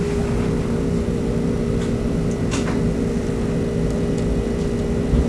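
Steady mechanical hum of an aquarium filter motor, with a few faint clicks and a small knock near the end.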